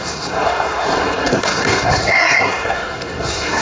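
Padded foam swords smacking during sparring: a sharp hit just after the start, then two quick hits close together about one and a half seconds in, followed by a short high-pitched shout, over background crowd chatter.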